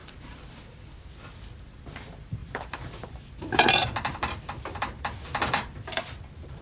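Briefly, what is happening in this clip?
Kitchen clatter.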